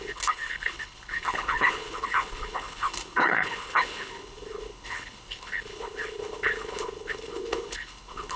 (HYDRO) Frogs in the deep
Mating season in this pond full of frogs. Hydrophones were thrown deep into the pond. Croaking and squeaking. Some gain and cleanup applied in iZotope RX.
Stereo recording made with JrF d-series hydrophones into a Tascam DR-100mkiii thru Hosa MIT-129 Hi-Z adapters.